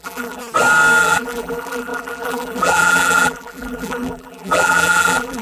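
Three short buzzing tones, each under a second, about two seconds apart; just before the end a steady low hum starts.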